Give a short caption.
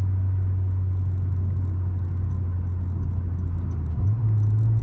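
A 9th-generation Honda Civic Si's 2.4-litre four-cylinder with an aftermarket downpipe and exhaust, heard inside the cabin as a loud, steady low drone at highway speed.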